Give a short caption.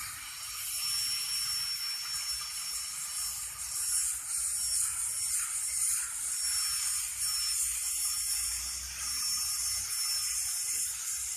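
Dental high-speed handpiece (air-turbine drill) running against a tooth: a steady high whine whose pitch dips slightly now and then, over the hiss of its water spray.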